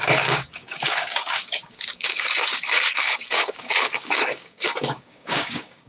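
Hockey card pack wrapper being torn open and handled, a run of irregular crinkling and tearing rustles that stop near the end.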